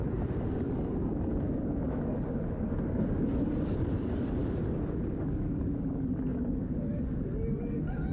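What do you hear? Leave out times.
Steel floorless roller coaster train running along its track, a loud steady rumble whose pitch rises and falls as it swoops through the banked turns, with wind buffeting the rider-mounted microphone.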